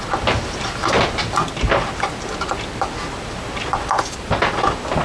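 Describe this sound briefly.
Scattered light clicks and taps of small metal parts of a Shimano Corsair 400 fishing reel being handled during disassembly.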